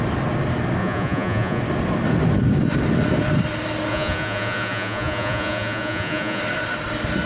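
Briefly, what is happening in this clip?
Air Canada Rouge Boeing 767's jet engines running at taxi power: a steady roar with several high whine tones that shift in pitch a few times.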